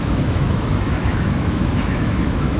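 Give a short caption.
A crow cawing several times.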